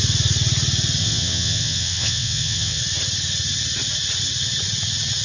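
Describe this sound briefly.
Steady high-pitched drone of insects.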